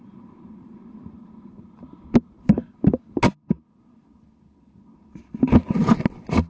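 Skis sliding over snow, with a quick run of five sharp knocks a little over two seconds in and about a second of loud rough scraping near the end.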